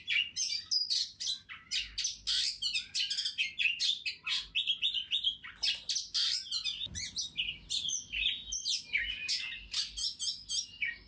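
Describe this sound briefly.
Oriental magpie-robin singing at full strength, a fast, almost unbroken run of varied whistles and chirps with only a few brief pauses.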